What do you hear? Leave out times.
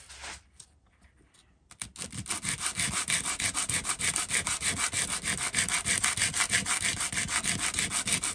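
A bone guitar-nut blank rubbed back and forth on a sheet of sandpaper in quick, steady strokes. It comes in two long runs with a pause between them. The 5 mm blank is being sanded down toward the roughly 3 mm thickness of a Fender-style nut.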